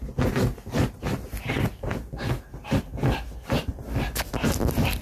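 Quilted bedding scraping and rustling under a Pomeranian scuffling about on it: a quick, irregular run of short scrapes, about three or four a second.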